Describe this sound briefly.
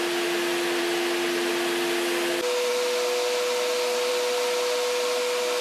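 Carpet-cleaning machine's motor running with a steady hum over a hiss of spraying water.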